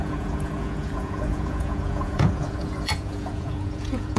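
A steady background hum with a faint watery trickle, broken by three sharp knocks, the loudest about three seconds in.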